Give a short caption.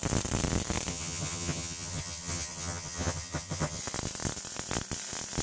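MIG welder (solid wire with shielding gas) arc crackling steadily as a bead is run on steel plate, a dense stream of fine clicks.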